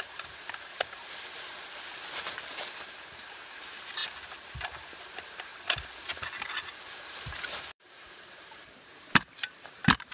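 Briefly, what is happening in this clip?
Small folding shovel chopping and scraping into wet clay soil.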